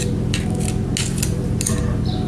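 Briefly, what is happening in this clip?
Light clicks and taps of snail shells being handled and set down in a glass baking dish while they are stuffed with parsley butter, scattered irregularly over a steady low hum.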